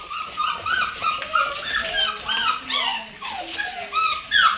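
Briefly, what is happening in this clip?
A litter of seven-week-old puppies whining and yipping.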